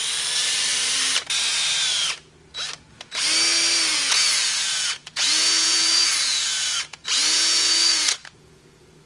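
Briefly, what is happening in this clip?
Cordless drill drilling holes in a machined housing, run in more than a dozen short trigger bursts; in each the motor's pitch rises as it spins up, holds while cutting and drops as the trigger is released.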